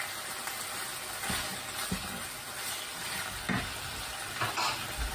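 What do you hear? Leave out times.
Fish balls and Thai basil sizzling in a frying pan as a wooden spatula stirs them.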